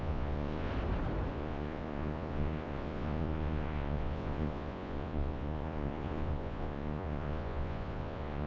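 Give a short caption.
Steady rush of whitewater rapids, with wind rumbling on the microphone.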